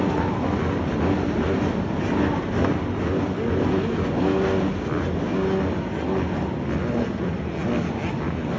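Engines of several dirt bikes and quad bikes running together, a loud, steady mix of engine noise.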